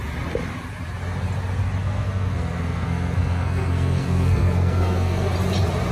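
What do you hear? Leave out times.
Low engine drone of a city bus and street traffic, slowly growing louder as the bus approaches.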